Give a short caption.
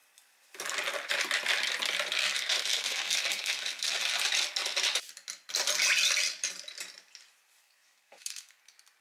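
Ice and glassware clinking as lemonade is made in a stemless glass. Sparkling water is poured over ice and lemon syrup with a steady fizzing hiss, and there are two long runs of rapid clinking and rattling in the glass.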